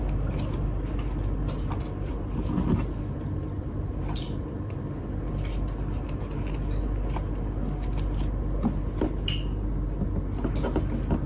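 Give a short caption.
Small plastic toy pieces clicking and tapping as they are handled and snapped onto a doll-sized pet figure.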